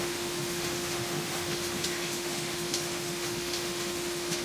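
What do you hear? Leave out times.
Steady rain falling on a lawn and patio, with scattered sharp drips of single drops landing close by. A steady humming tone runs underneath.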